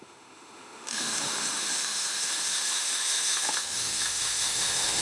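Fishing reel's ratchet buzzing steadily as line is pulled off under a heavy load, starting abruptly about half a second in.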